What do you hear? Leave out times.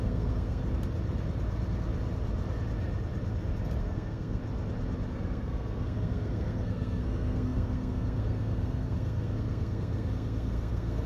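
Steady drone of a big-rig truck's diesel engine with tyre and wind noise, heard from inside the cab while cruising at highway speed; a low, even engine hum runs under it throughout.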